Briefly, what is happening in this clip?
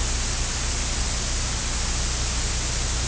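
Steady hiss with a low, even hum underneath, unchanging throughout: the noise floor of an old analogue videotape's audio track.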